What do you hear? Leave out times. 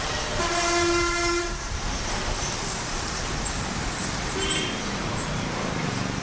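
Road traffic running steadily.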